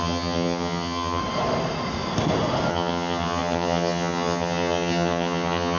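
A futsal ball kicked on artificial turf, three sharp knocks a second or two apart, over a steady rumbling noise.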